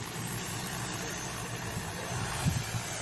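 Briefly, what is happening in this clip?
Steady hum of an agricultural seeder drone's propellers.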